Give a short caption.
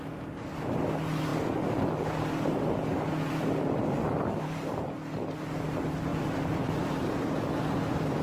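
Motorboat engine running steadily under heavy wind buffeting on the microphone and the wash of sea water along the hull.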